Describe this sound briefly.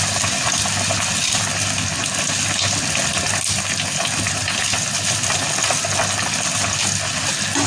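Broth at a rolling boil in a stainless-steel pot, a steady bubbling hiss.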